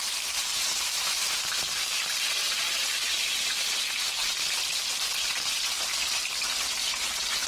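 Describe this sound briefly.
Whole fish frying in hot oil in a pan: a loud, steady sizzle that starts suddenly as the first fish goes into the oil head first.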